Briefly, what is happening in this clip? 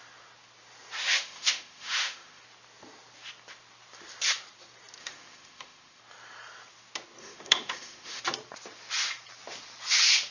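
Scattered rubs, clicks and light knocks from a hand handling the quarter-sawn oak cabinet of a treadle sewing machine.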